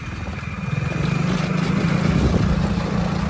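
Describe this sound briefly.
Duromax 208 cc single-cylinder four-stroke engine of a swapped mini side-by-side go-kart running at steady high revs at wide-open throttle while driving.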